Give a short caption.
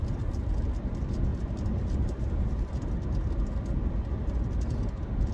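Steady road and engine rumble inside the cabin of a car moving at highway speed, with a few faint clicks.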